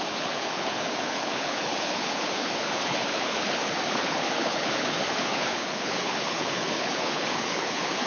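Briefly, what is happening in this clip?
The Gollinger Waterfall rushing, a steady hiss of falling water.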